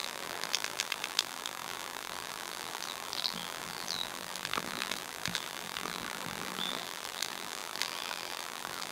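Japanese pygmy woodpecker pecking at tree bark: a quick run of about six light taps a second or so in. Short high chirps of small birds come and go through the rest, all faint.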